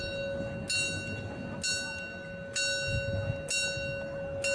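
A bell struck at a steady rate of about one strike a second, six strikes in all, each ringing on until the next.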